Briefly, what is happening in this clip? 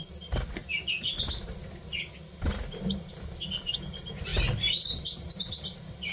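Siberian goldfinches twittering in repeated bursts of short, rising chirps, with wing flutters and a few low thumps as a bird flaps about its perch.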